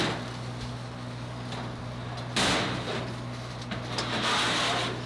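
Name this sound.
gas cylinder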